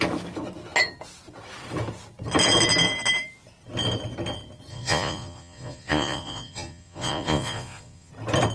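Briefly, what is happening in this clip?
Close-up rummaging inside a refrigerator: items are moved about and set down on the shelves in a steady string of clinks and knocks. Some clinks have a short glassy ring, and a few are sharper and louder than the rest.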